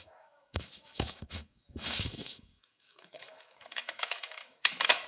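Clicks, rattles and knocks of hard objects being handled, with a short rustle and two sharp knocks close together near the end.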